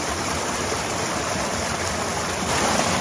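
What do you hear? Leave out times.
Heavy rain falling as a steady hiss.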